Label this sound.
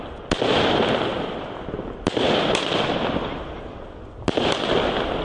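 fireworks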